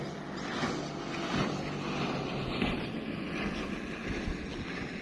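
Small motorboat's engine running at speed, a steady drone, with wind buffeting the microphone.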